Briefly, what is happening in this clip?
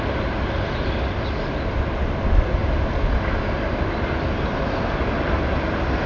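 Steady shipyard machinery din.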